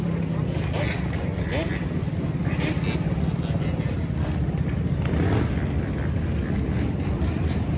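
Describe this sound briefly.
Yamaha Banshee quad's two-stroke twin engine running while the machine is held up in a wheelie.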